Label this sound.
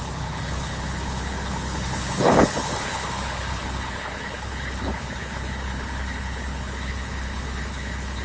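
truck engine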